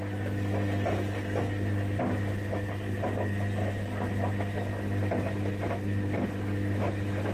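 Sangiorgio S5510I front-loading washing machine turning its drum during the wash: a steady motor hum under irregular splashes and soft knocks from wet sheets and water tumbling in the drum.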